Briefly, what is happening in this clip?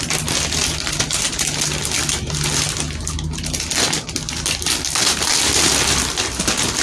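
Clear plastic shrink wrap crinkling and rustling as hands peel it off a stack of plastic rack baskets, in quick irregular crackles.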